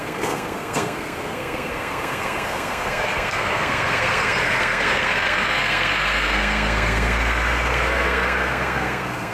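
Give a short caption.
Motorcycle riding noise.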